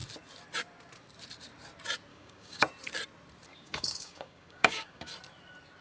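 Kitchen knife slicing red pepper into strips on a wooden chopping board: about ten irregular knocks of the blade striking the board, the loudest about two and a half and four and a half seconds in.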